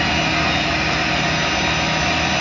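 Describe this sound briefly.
Electric hand mixer switched on, its beaters running steadily in a cup of paint with a high motor whine.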